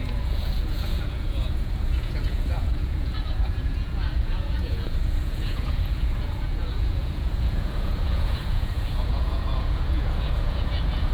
復興里, Magong City - Night in the park
Night in the park